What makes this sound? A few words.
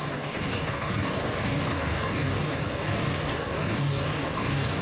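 motorcycle engine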